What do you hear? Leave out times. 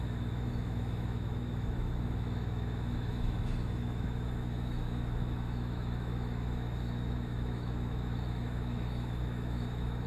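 Steady electrical hum of aquarium filter equipment, with a faint high whine carrying a soft repeating tick.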